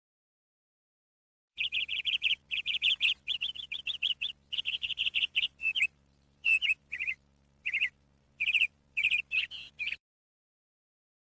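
Birds chirping and twittering in quick runs of short, high calls and trills. The sound cuts in abruptly about two seconds in and stops just as abruptly near the end, with dead silence either side.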